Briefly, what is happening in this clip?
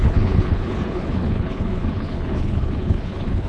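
Steady low rumble of wind and riding vibration on a bicycle-mounted action camera rolling along tiled pavement.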